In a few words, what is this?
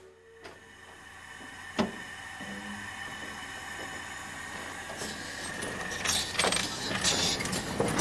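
steam train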